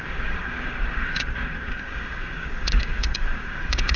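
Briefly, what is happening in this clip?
Mountain bike ridden fast along a dirt singletrack: steady rumble of knobbly tyres on the trail and wind on the bike-mounted microphone, with scattered sharp clicks and rattles from the bike over bumps.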